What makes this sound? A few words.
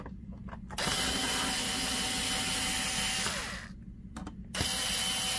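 electric screwdriver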